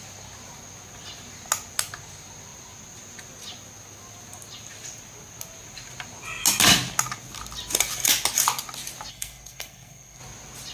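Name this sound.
soldering gun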